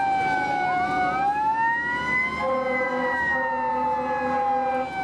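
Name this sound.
siren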